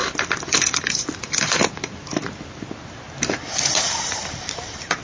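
Light clicking and small metallic jingling as tangled fishing lures, with metal spinner blades, hooks and a bead chain, are tugged apart in a plastic tackle box. The clicks come thick for the first couple of seconds, then a few more come near the end.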